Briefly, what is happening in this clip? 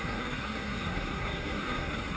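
Ski-Doo snowmobile running at speed across snow-covered ice, engine and track noise together.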